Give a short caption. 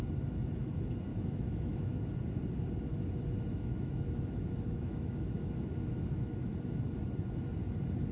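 Steady cabin noise inside a Boeing 737 airliner in flight, heard from a seat over the wing: a constant low rumble of the jet engines and rushing air, with a faint steady whine on top.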